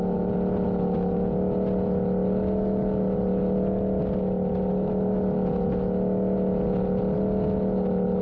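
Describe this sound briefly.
Motorcycle engine running at a steady cruising speed, its note holding one pitch throughout.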